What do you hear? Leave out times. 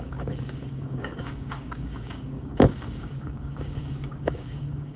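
A raccoon eating and rummaging through food scraps on a cinder block: small clicks and scrapes.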